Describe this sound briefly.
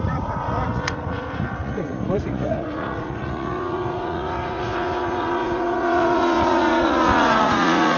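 Engine of a radio-controlled scale warbird model running in flight as the plane makes several passes. Its pitch drops as the plane goes by and rises as it comes back.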